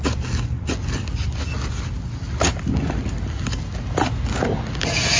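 Hand trowel digging and scraping through loose potting soil and roots in a plastic pot: irregular scrapes and ticks, with a longer scrape near the end.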